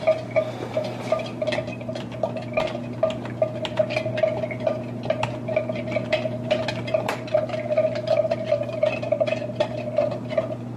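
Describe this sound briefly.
Keys of an AULA DZI SK-862 gaming keyboard being typed on.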